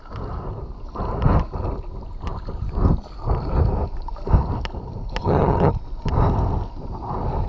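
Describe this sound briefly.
Plastic sit-on-top kayak riding a shallow river riffle: water rushing and splashing against the hull, with irregular knocks.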